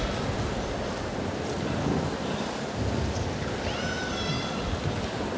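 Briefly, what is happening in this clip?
A show-jumping horse cantering on arena sand, its hooves landing as dull thuds, over a steady murmur from a large crowd.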